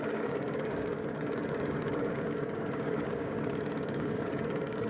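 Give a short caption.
A river trawler's engine running steadily under way, a loud, even drone with a strong hum, over the rush of water along the hull.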